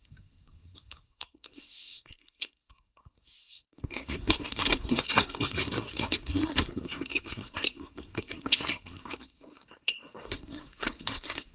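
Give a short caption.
Close-miked chewing of braised abalone and rice, a dense run of small clicks and smacks. It comes in two long spells with a short break between, during which there are only a few single clicks.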